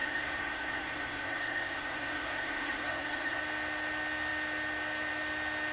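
Handheld electric heat gun running steadily, its fan motor giving a constant whine over a rush of hot air as it shrinks heat-shrink tubing onto a crimped wire connection.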